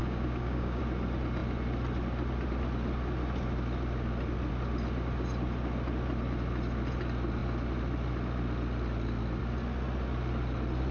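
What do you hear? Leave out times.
Diesel engine of heavy earthmoving equipment running at a steady speed, a constant low drone with no revving.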